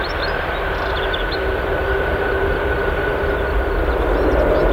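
Airbus A380's four Rolls-Royce Trent 900 jet engines during the landing rollout just after touchdown: a steady rushing noise with faint steady whine tones, growing louder toward the end.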